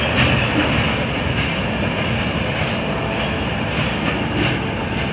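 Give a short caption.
Freight train of gondola and hopper cars rolling away on the rails, a steady wheel rumble with scattered clicks from the wheels.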